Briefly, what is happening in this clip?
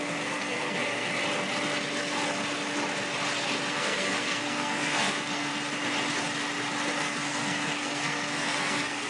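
Billy Goat Hurricane X3000 walk-behind leaf blower running steadily, its Vanguard V-Twin engine holding an even speed with a constant hum over the rush of air from its fan.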